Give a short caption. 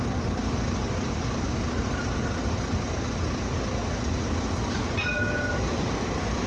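CAF Urbos 3 tram passing at low speed along a city street, a steady rumble mixed with road traffic.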